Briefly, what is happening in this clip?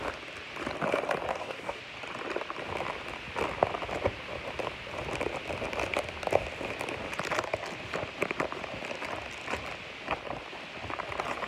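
Cardboard shipping box and plastic wrapping being handled and opened close to the microphone: continuous crackling and rustling, with scattered taps and knocks.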